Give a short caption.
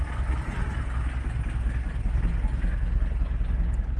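A light delivery truck's engine idling.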